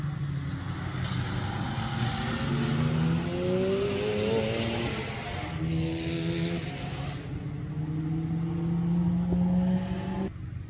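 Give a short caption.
Cars accelerating one after another through a wet corner. The engine pitch climbs, drops back at each gear change, and climbs again, over a steady hiss of tyres on wet asphalt.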